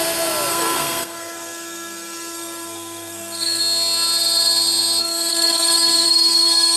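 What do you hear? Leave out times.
CNC router spindle milling aluminum with an 8 mm single-flute end mill.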